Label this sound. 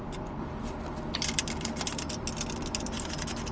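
bolts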